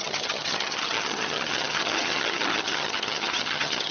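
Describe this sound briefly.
Hail and heavy rain pelting a car's roof and windshield, heard from inside the cabin: a dense, steady clatter of countless small hits.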